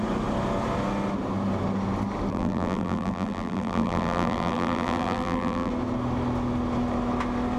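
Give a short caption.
A Spec E30 BMW's straight-six race engine, heard from inside the stripped cabin under racing load.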